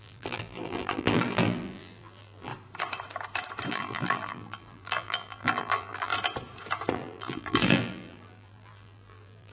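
VAZ-2107 propeller shaft centre support bearing being turned and worked by a gloved hand in its rubber mount: several bursts of clicking, rattling and rubbing that stop about seven and a half seconds in.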